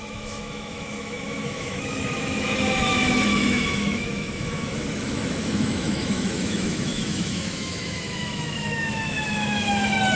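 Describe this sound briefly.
Electric multiple unit pulling into the platform, growing louder as it nears. Its motor whine falls in pitch as it slows, over a steady high whine.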